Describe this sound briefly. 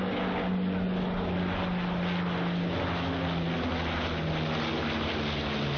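Martin Mars flying boat's four Wright R-3350 radial engines and propellers passing low overhead.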